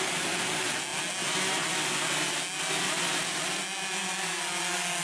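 A grid of two-stroke 116cc underbone racing motorcycles revving together in a dense, buzzing chorus at the start line. Near the end the engines rise in pitch as the pack accelerates away at the race start.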